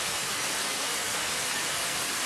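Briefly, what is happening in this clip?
Steady hiss of a light aircraft's intercom or headset audio feed, with no engine roar. A faint high thin whine in the hiss holds steady.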